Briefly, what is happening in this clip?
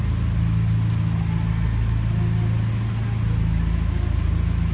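Widebeam canal boat's engine running steadily at low speed inside a concrete tunnel, a constant low hum.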